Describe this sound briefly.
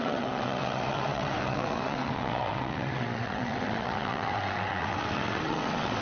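A pack of Hobby Stock race cars lapping a short oval. Several engines overlap, their pitch rising and falling as the cars go around.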